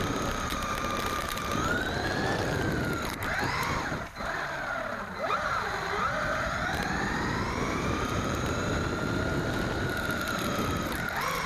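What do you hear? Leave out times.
WLtoys A979 1/18-scale 4WD RC truck running, heard from a camera mounted on the truck. Its electric motor and gears whine, the pitch rising and falling again and again as it speeds up and slows, over a steady rumble of the wheels on the hard floor.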